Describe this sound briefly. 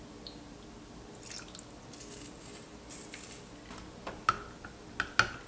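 A metal spoon stirring a thick honey mustard dressing in a glass bowl: wet stirring with the spoon scraping along the glass, and scattered clinks.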